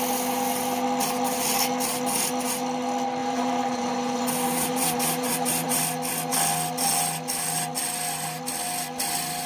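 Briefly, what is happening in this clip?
Wood lathe motor running with a steady hum while a hand-held turning tool cuts the spinning wood blank, a continuous scraping hiss of shavings coming off.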